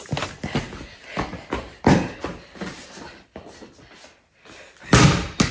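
Basketball bouncing on a hard floor: a quick run of light bounces, then a pause and one much harder bounce near the end.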